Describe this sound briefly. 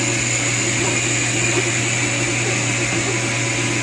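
Longer Ray 5 diode laser engraver running a cut job on cardboard: a steady machine hum with hiss.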